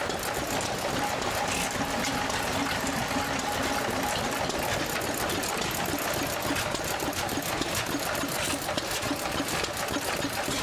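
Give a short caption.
A 4 HP Domestic stationary engine running with a fast, continuous mechanical clatter from its gears and valve gear, mixed with other old stationary engines running alongside.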